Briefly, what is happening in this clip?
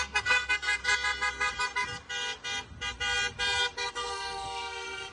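Car horns honking as convertibles drive past.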